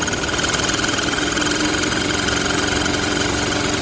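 Narrow-fabric needle loom weaving tape, running with a fast, even mechanical clatter as its speed is raised gradually by an inverter drive. A steady hum joins the clatter about one and a half seconds in.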